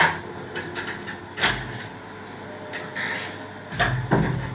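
A few short knocks and clicks: one just after the start, a louder one a little before the middle, and a quick cluster near the end, over faint room noise.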